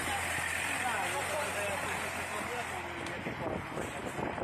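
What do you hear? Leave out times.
A car moving slowly past close by on a wet street.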